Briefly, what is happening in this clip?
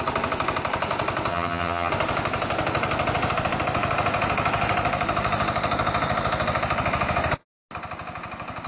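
Kuliglig hand tractor's single-cylinder diesel engine chugging steadily with a rapid, even beat as it pulls through wet paddy mud.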